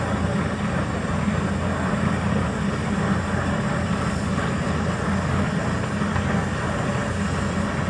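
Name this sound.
engine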